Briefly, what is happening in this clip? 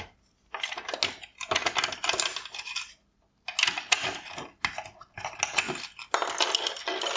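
Plastic and metal parts of an LED headlight projector clicking, clattering and rattling in irregular bursts as they are pulled apart by hand and set down on a wooden workbench.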